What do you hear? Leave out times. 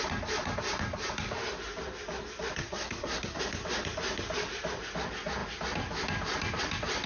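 Power hammer pounding a red-hot steel billet of forge-welded nails, a rapid steady run of blows that keeps on without a break.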